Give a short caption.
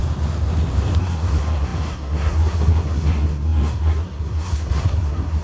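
KTM-19 tram running along the line, heard from inside the car: a steady low rumble of the running gear on the rails, with a few sharp knocks.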